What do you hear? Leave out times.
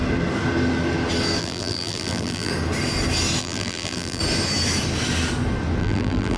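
Double-stack intermodal freight train's container well cars rolling past, a steady rumble and rattle of steel wheels on rail.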